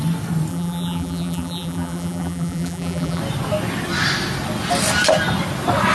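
A cleaver chopping through a carrot onto a round wooden chopping block: one sharp chop about five and a half seconds in.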